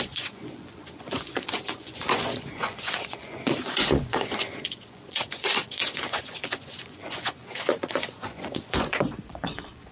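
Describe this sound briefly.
Protective wrapping being peeled and torn off a new leather handbag and its hardware.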